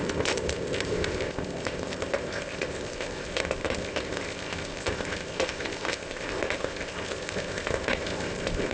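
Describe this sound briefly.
A fire of dry twigs and grass crackling and popping as a plucked chicken is singed over the flames.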